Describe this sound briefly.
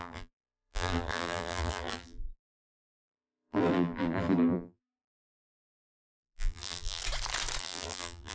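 Foil trading-card pack wrappers crinkling and tearing open, in a series of short crackly bursts separated by silent gaps.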